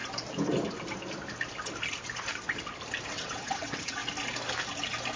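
Juice from fermented Petite Sirah grapes running and dripping out of a cider press into a bucket as pressing begins.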